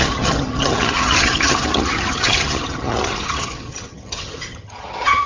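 Hand swishing and rubbing dried hibiscus flowers in a glass bowl of water: quiet, uneven wet sloshing and rustling, with a brief louder sound near the end.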